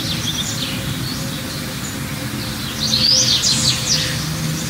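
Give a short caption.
Small birds chirping and twittering in several short runs of quick high notes, over a steady low background noise.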